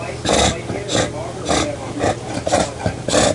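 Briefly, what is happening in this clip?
An English bulldog chewing and mouthing a plush toy.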